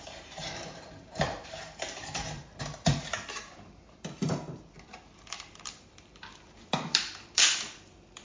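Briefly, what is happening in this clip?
Fillet knife working into a bicolor razor clam's brittle shell to open it: an irregular run of sharp clicks, knocks and scrapes.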